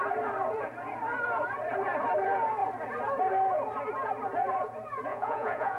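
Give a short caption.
Several actors' voices talking and exclaiming at once, overlapping into a hubbub with no single voice standing out.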